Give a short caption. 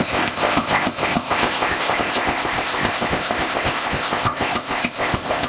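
Power hammer striking red-hot steel held in tongs on its anvil, a rapid, unbroken run of blows over the running of the hammer's drive motor.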